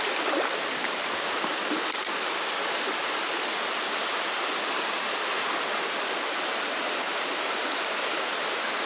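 Small creek flowing steadily: an even rushing hiss of running water, with two brief high ticks about one and a half seconds in.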